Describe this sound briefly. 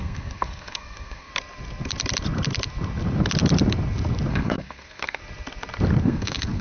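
Work noise at a door frame: several short bursts of rapid clicking and rattling, with duller knocks and scrapes between them.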